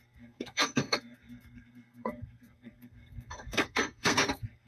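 A few sharp clicks and knocks: a quick group of several about a second in, a single one a little past the middle, and a louder group near the end.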